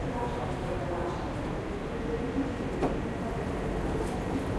trainstation atmopheric+door 001
train doors + general platform sound
door-sound, field-recording, platform, rail, railway, railway-station, station, train, trains